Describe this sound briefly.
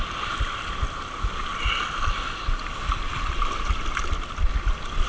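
Small waves lapping and gurgling against a rocky lake shoreline, with wind rumbling on the microphone and a few small splashes.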